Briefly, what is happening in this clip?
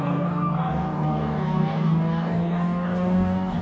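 A four-cylinder tuner race car engine heard from inside the cabin, running under load.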